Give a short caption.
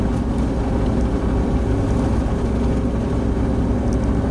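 Opel Blazer cruising at highway speed, heard from inside the cabin: a steady engine and drivetrain drone mixed with tyre and wind noise.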